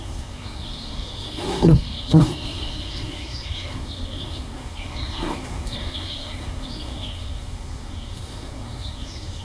Insects in forest making noises
insects making noises when flying to flowers and doing insect things
bee, bees, bug, buzz, buzzing, field-recording, fly, flying, forest, insect, insects, nature, swarm, wasp